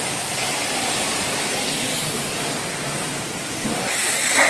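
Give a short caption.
Steady hiss of high-pressure water spray at a car wash.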